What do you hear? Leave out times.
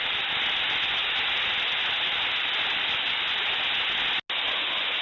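Small waterfall splashing into a rock pool: a steady rush of falling water.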